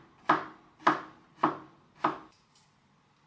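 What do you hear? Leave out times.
Kitchen preparation sounds.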